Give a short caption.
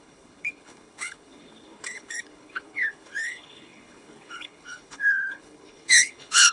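Eurasian bullfinch singing: a rambling run of short, irregularly spaced creaky notes, likened to creaking metal, mixed with brief whistles and a few gliding notes.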